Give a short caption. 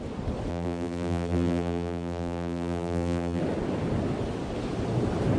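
Ocean surf.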